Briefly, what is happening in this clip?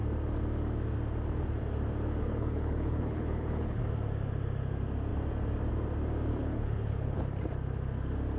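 Motorcycle engine running steadily at road speed.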